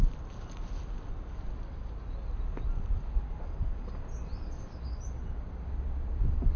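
Outdoor garden ambience: a steady low rumble on the microphone, with a few faint high bird chirps about halfway through.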